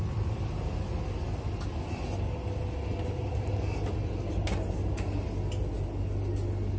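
Steady low rumble and hum inside a Stadler KISS double-deck electric train, with a few faint clicks and one sharper click about four and a half seconds in.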